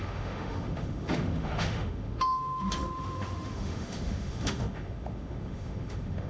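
Elevator arrival chime: a single bell-like ding rings out about two and a half seconds in and fades over a second and a half. Soft knocks and the slide of elevator doors opening sit around it, over a low room hum.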